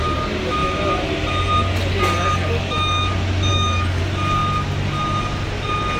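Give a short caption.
A truck's reversing alarm beeping at an even, steady rate over city traffic noise.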